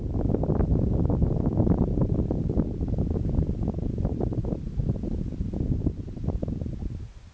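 Wind buffeting the camera microphone: a loud, gusty low rumble with crackle that dies away shortly before the end.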